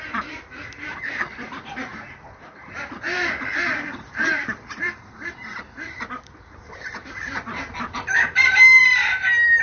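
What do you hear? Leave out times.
A flock of ducks quacking and chattering continuously, many short calls overlapping.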